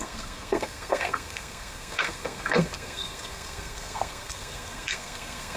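A few sharp clicks and light knocks at irregular intervals, the loudest about two and a half seconds in, from handling at the car's open engine bay.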